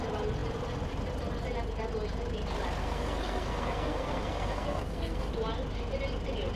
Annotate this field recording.
standing in a front of an old, cluttered convenience store with some basic goods. radio playing. Old lady coming out form the store surprised and uneasy seeing a man pointing a recorder in her direction. asking some questions. car departing. (sony d50)